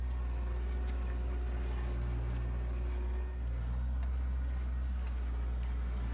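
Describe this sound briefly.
Skid loader engine running steadily as it carries straw bales in its bucket.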